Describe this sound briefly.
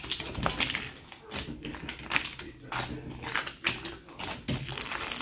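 Hands kneading and pulling slime through instant snow powder.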